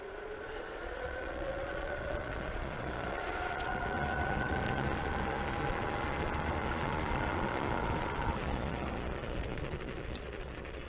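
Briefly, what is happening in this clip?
Modified Razor E300 electric scooter's brushless outrunner motor, run by a VESC controller, whining as the scooter gathers speed, its pitch rising steadily.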